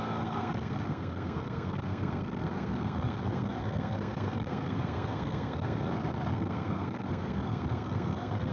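Yamaha Serow 250 single-cylinder motorcycle engine running steadily at road speed, under a constant rush of wind noise on the microphone.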